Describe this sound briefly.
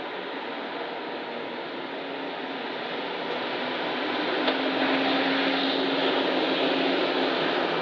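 Alexander Dennis Enviro200 single-deck bus driving up and past: engine and tyre noise growing steadily louder.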